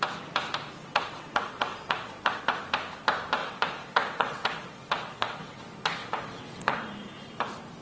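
Quick, irregular light taps and clicks, about three or four a second, from writing strokes on a writing surface.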